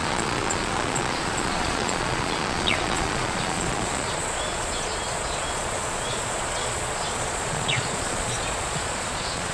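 Mountain forest ambience: a steady high insect drone over an even background rush, with two short falling bird chirps about two and a half and seven and a half seconds in.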